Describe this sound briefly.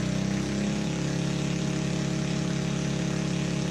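Tillotson 212 single-cylinder engine on a three-wheeled trike running hard while the trike is held back by a chain.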